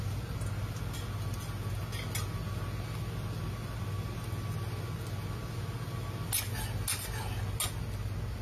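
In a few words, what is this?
spatula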